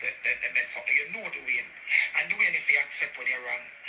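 A person talking, played back through a phone's small speaker, so the voice sounds thin.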